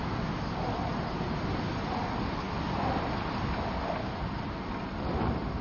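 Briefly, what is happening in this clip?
Steady wind and rolling noise from a moving bicycle, picked up by a handlebar-mounted action camera.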